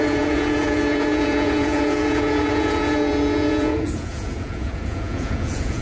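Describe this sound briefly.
EMD GT46PAC (WDP4) diesel locomotive's air horn, heard from inside the cab.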